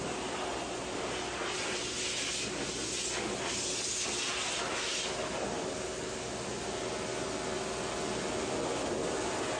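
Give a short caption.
Electric pet clippers running with a steady buzz as they shave through a long-haired cat's coat.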